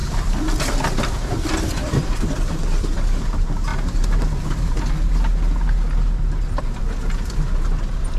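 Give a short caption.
Inside the cab of a Toyota Hilux ute crawling down a rough, steep bush track: a steady low engine and drivetrain rumble, with scattered knocks and rattles as the truck rolls over bumps.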